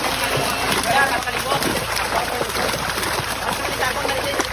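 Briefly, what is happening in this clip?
Rushing, splashing water pouring into a harvest net, with milkfish thrashing in the flow as the pond is drained. Voices are heard faintly in the background.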